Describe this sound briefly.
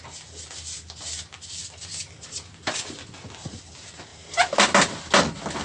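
Handling noises from wiping down a sailboat's inboard engine bay with a cloth.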